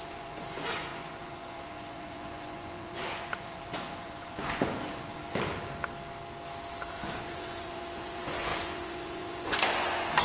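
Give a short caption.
Irregular knocks and clicks of a door being handled.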